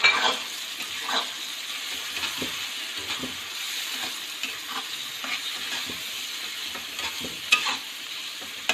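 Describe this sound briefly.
Masala sizzling in a wok while a metal spatula stirs and scrapes against the pan, with frequent short clinks.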